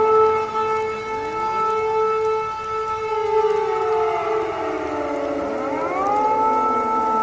Utena, Lithuania, warning sirens
The test of the public warning and information system.
Utenos apskritis, Lietuva